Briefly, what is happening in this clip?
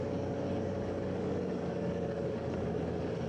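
Cessna 182's piston engine and propeller running steadily, a continuous drone whose pitch shifts a little now and then.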